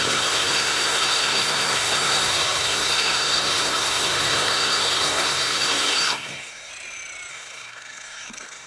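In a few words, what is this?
circular saw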